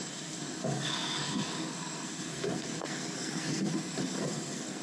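Hooked bowfin splashing at the surface beside a small boat during the fight, a few short splashes and knocks over a steady hiss of wind and water.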